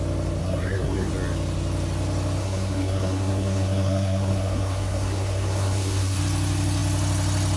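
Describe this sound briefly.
Cold start of a Jeep Grand Cherokee SRT8's 6.1-litre HEMI V8 with a cold air intake.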